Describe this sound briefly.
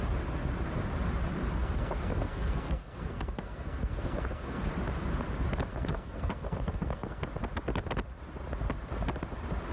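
Vehicle driving through a dust storm, heard from inside the cab.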